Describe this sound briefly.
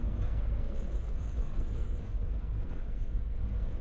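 Enviro400 MMC double-decker bus on the move, heard from the upper deck: a constant deep rumble with an engine and drivetrain whine that rises and falls in pitch several times as the bus is driven hard. A few short knocks come through the body.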